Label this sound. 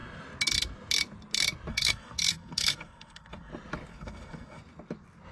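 ratchet wrench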